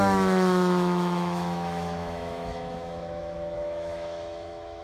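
Giant-scale radio-controlled Grumman F3F model biplane flying past: the drone of its engine and propeller drops in pitch just as it passes, then fades as it flies away.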